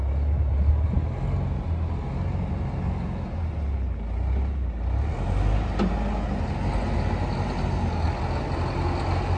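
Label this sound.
wheel loader engine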